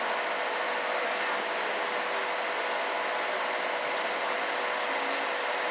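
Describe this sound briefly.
A small boat's engine running steadily while under way, a constant hum of fixed pitch over a rushing noise, heard from on board.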